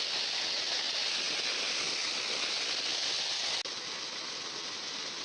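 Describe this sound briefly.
Tubewell outlet pipe discharging a high-pressure jet of water that splashes onto a rice crop: a loud, steady rushing hiss.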